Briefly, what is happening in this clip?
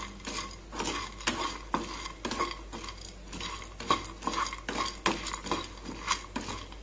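Spatula stirring almonds, walnuts and roasted chana dal as they roast in a kadai.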